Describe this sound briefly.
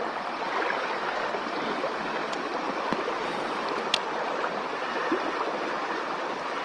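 Shallow river running over a rocky riffle, a steady rush of water, with a few faint clicks.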